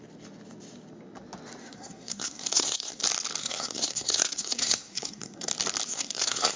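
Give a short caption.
A foil trading-card pack being torn open and its wrapper crinkled.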